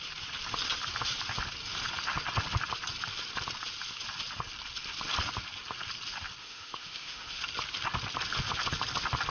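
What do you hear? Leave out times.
Mountain bike rolling fast down a leaf-covered dirt trail: a steady rushing hiss of tyres on dirt and dry leaves, with frequent small knocks and rattles from the bike over bumps.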